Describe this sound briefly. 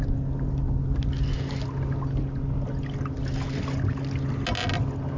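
Boat motor humming steadily at an even pitch.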